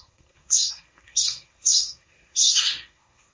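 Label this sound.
animal calls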